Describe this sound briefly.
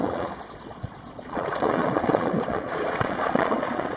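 A Finnish Lapphund wading and swimming in shallow lake water while hunting fish.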